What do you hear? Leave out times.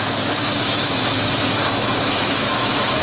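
Abrasive blast cabinet running with a steady machine hum, its air-blast nozzle hissing in long blasts.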